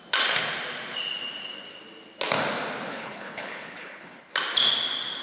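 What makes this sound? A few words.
badminton racket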